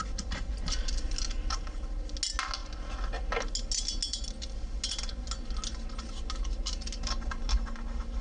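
Scattered light metallic clicks and clinks of a small driver, screws and a steel fillet blade being handled while a knife handle is screwed together.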